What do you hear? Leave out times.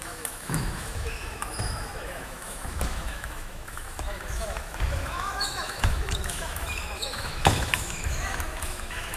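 Irregular sharp clicks of table tennis balls bouncing on tables and striking rackets, echoing in a sports hall.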